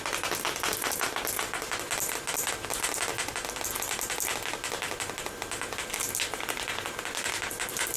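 Quick, irregular tapping and clicking of a small plastic tube dabbed against a plastic stencil held close to the microphone, several taps a second throughout.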